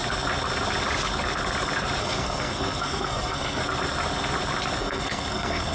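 Coconut-milk fish curry simmering in a frying pan on a gas hob: a soft, steady bubbling with small pops, as a slightly watery sauce is cooked down. There are a couple of light clicks near the start.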